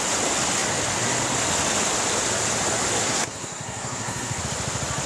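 Floodwater rushing across a road, with tyres splashing through it. About three seconds in it cuts abruptly to a quieter, steady flow of water with a quick, low pulsing underneath.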